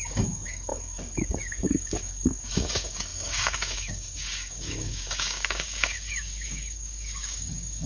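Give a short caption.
Steady high insect drone, like crickets.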